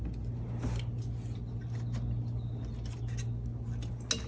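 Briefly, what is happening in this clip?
Fuel rail and injectors of a Coyote V8 being worked free of their O-ring seats and lifted out of the intake manifold: scattered clicks and knocks of metal and plastic parts.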